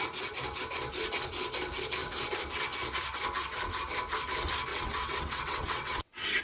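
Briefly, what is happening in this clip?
Hand abrasion of a steel scissor blade. It starts as fast, continuous rubbing like an abrasive strip being worked back and forth.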